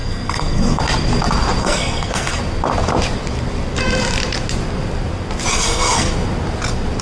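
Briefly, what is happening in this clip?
Paper and cardboard being handled: a paper leaflet and a white cardboard box insert rustling and scraping, with scattered sharp taps and clicks as the flap and box are pushed and opened.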